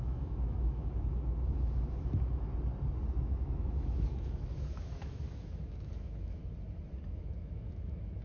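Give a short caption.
Steady low rumble of a vehicle driving, heard from inside the cabin: engine and tyre noise on a snow-covered road.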